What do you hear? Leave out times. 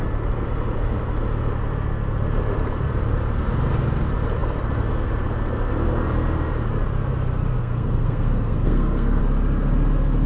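Motor scooter running steadily while being ridden over a rough concrete road, its engine note shifting slightly a couple of times, with a heavy rumble of wind and road noise at the handlebar microphone.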